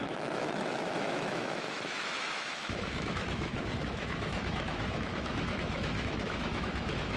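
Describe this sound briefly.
Aerial fireworks display: a dense, rapid stream of crackling reports.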